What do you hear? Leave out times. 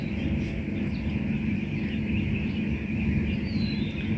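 Early-morning chorus of many small birds chirping and twittering, with short high calls scattered throughout, over a steady low background hum.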